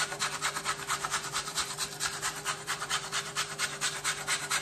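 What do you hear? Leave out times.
A bar of chocolate grated on a metal box grater: quick, repeated rasping strokes.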